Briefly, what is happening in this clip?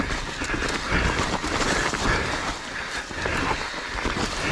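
Edges scraping and carving on packed snow in a run of turns down a ski slope, with wind rushing over the microphone as a steady low rumble.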